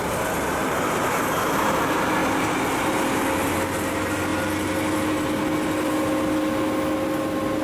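A pair of DB class 218 diesel-hydraulic locomotives running: a loud, steady engine drone with a constant hum.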